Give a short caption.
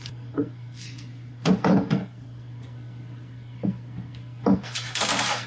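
Irregular clicks, taps and rattles of a nut driver and fingers working a metal fuel-line fitting on a plastic diesel tank, in several short clusters.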